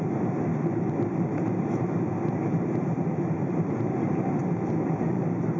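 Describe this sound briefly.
Steady engine and airflow noise inside the passenger cabin of a Boeing 777-200 in flight. It is a constant, even rumble with a faint steady hum above it.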